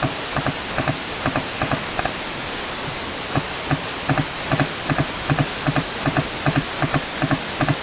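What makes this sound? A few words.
paintball marker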